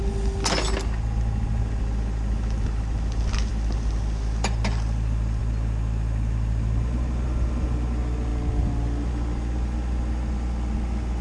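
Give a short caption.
CAT 304CR mini excavator's diesel engine running steadily under hydraulic load as the boom drags a log.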